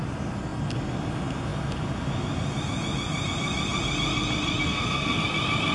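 Siemens Desiro Class 450 electric multiple unit pulling out of a station, its wheels rumbling. The whine of its traction motors builds from about two seconds in as it accelerates.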